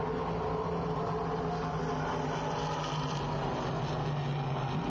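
NASCAR stock car's V8 engine running at low speed as the car comes in toward the listener, with a steady note that drops in pitch shortly before the end as it slows.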